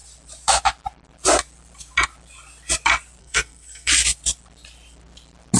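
Old, worn adhesive tape being torn and peeled off a cardboard model elevator cab by hand: a string of short, irregular rustles and crackles about a second apart. A louder knock comes about five and a half seconds in.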